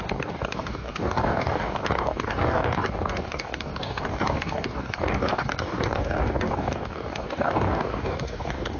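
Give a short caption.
A horse's hooves clattering quickly and steadily on an asphalt road at a brisk gait, over a steady low rumble.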